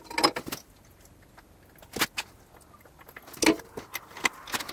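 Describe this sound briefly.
Scattered metallic clicks and clinks of a spanner and fittings as a cast aluminium water inlet is bolted to a diesel engine block and a hose is pushed on and clamped.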